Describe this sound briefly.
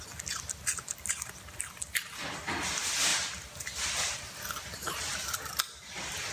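Puppy chewing and gnawing on a whole raw carrot, with repeated crisp crunches.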